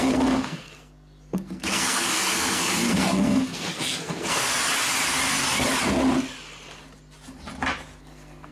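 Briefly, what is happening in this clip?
Power drill with a 3/8-inch bit boring drainage holes through the bottom of a garbage can.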